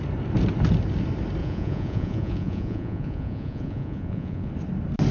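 Steady low rumble of road and engine noise heard inside a moving van's cabin, changing abruptly about four and a half seconds in.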